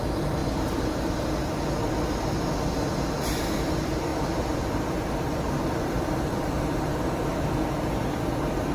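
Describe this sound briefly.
Steady low hum of heavy machinery.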